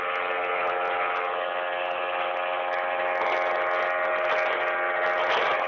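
Boat's outboard motor running steadily at cruising speed, a constant droning pitch.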